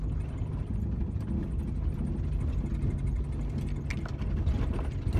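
Jeep engine and drivetrain rumbling low and steady, heard from inside the cab as it drives slowly over a snowy dirt trail. A few brief knocks and rattles come near the end.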